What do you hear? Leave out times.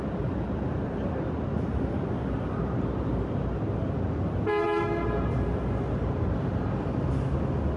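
Busy city street: steady traffic and passersby throughout.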